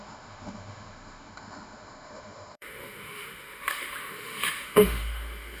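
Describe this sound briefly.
Ice hockey play heard from a camera mounted on the goal: skates scraping on the ice and sticks clicking.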